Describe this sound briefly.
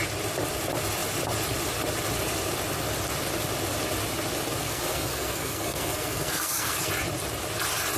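A pot of spinach stew simmering and sizzling while a wooden spoon stirs it in a stainless steel pot, with light scrapes and taps of the spoon against the pot.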